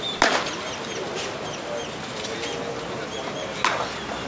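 Two sharp cracks of a baseball striking, about three and a half seconds apart, the first the louder, over steady background noise.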